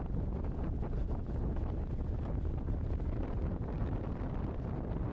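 Steady, heavy wind buffeting on the microphone of a motorcycle riding at road speed, with the bike's running and road noise underneath.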